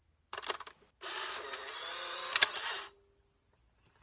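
Polaroid Spectra SE instant camera taking a picture: a quick shutter click about half a second in, then after a short pause the film-ejection motor runs with a steady whir for nearly two seconds, driving the print out through the rollers, and stops with a click.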